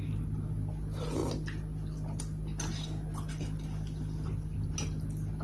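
People eating at a table: chewing and mouth sounds, with a few light clicks of spoons and forks on bowls and plates, over a steady low hum.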